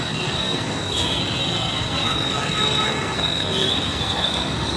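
Commercial gas rotisserie grill running: a steady rushing noise under a high, shifting metallic squeal.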